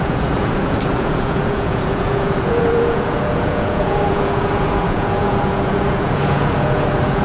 udagawacho, shibuya, tokyo - walk around one of the buildings
street ambience with a girl calling and inviting costumers